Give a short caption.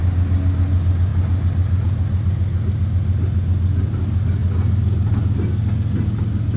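GE ES44AH diesel-electric freight locomotives passing close by, their engines a steady low drone.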